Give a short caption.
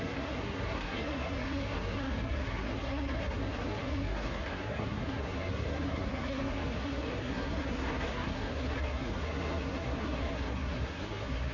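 Liebherr 924 Litronic long-reach excavator running steadily while it dredges.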